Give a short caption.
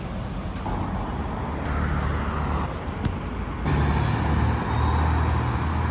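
Steady low rumble of motor vehicles with street noise.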